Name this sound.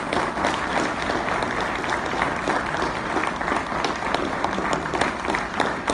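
applause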